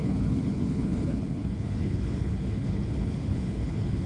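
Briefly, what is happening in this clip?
Steady low rumble of engine and airflow noise inside the cabin of a Boeing 737-700 descending on final approach, heard from a window seat beside one of its CFM56-7B turbofan engines.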